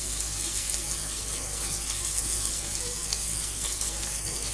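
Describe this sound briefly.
Onion and tomato masala sizzling in a pan on the stove: a steady, low frying hiss with no clear knocks.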